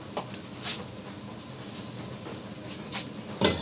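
Steady low hiss of water boiling in the bottom pot of a stainless steel steamer, with a few faint clicks. A short clatter near the end as the glass lid is set on the steamer.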